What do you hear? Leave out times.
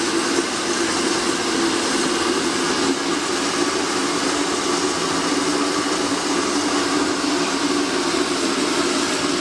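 Homemade waste oil burner, built from an old fire extinguisher bottle with a pipe welded on, running flat out: a steady roar of burning oil vapour and forced air.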